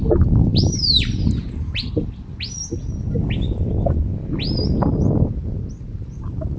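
Shepherd's whistle commands to a working sheepdog: a series of sharp whistles that glide up and down in pitch, the longest about a second in, followed by shorter rising blasts and a few quick chirps. Wind rumbles on the microphone underneath.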